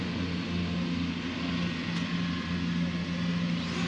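A steady engine hum, from a ride-on mower. About four seconds in, a rising whine levels off high as the Fimi X8 Mini quadcopter's motors spin up for its automatic take-off.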